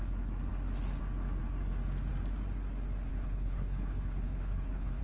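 Engine idling steadily, an even low hum with no change in speed.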